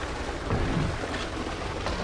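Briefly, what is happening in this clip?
Kayak paddle strokes splashing and dripping in the water, over a steady rushing, rain-like hiss.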